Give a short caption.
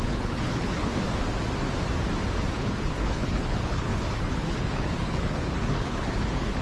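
Steady, loud rush of a mountain stream through a narrow rock gorge, an even wash of white water with no breaks.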